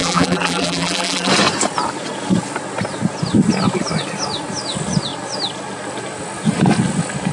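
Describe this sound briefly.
A bird calling.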